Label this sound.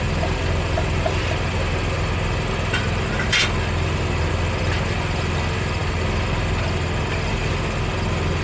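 tractor engine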